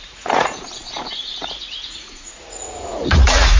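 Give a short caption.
Small birds chirping.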